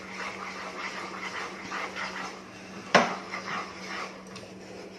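Wooden spatula stirring thick cooked mango pulp in a metal pan, quietly scraping, with one sharp knock about three seconds in, over a low steady hum.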